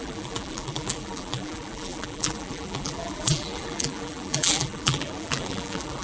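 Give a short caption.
Scattered light clicks and taps.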